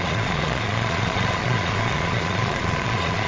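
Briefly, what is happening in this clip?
Small engine powering a homemade hydraulic water-well drilling rig, running steadily with a fast low pulsing and a thin steady whine.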